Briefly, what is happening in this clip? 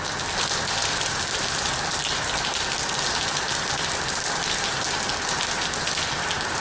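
Heavy rain falling steadily on wet pavement: an even hiss of rain with many distinct drop splashes ticking through it.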